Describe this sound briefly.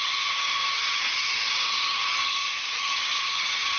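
Small electric motors and rotor blades of a Silverlit RC toy helicopter whining steadily in flight, a high, even buzzing tone that wavers only slightly.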